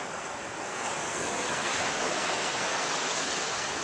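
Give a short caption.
Ocean surf on a beach.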